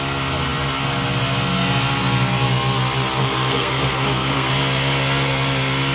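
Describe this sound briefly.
Small engine of a mini tiller (garden cultivator) running while its tines work loose garden soil.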